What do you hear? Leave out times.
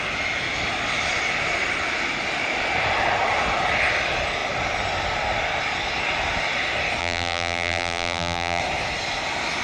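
Fairchild Dornier 328JET's twin Pratt & Whitney PW306B turbofans running at low power as the jet taxis, a steady jet hiss and whine.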